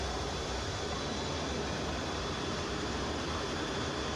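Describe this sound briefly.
Steady, loud jet engine roar on an aircraft carrier's flight deck, heard from the cockpit of an EA-18G Growler with its twin turbofans running before a catapult launch.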